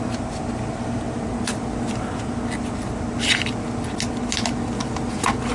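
A few short, sharp clicks and taps of a knife and its black snap-fastened sheath being handled and set down, the loudest near the end, over a steady low hum.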